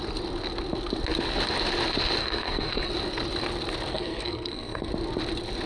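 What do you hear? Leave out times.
Canyon mountain bike ridden on a paved road, with a steady rush of tyre and wind noise.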